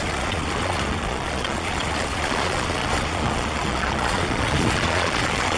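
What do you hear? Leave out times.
Wind buffeting the microphone over water washing against the shore, in uneven gusts, with a steady low hum underneath.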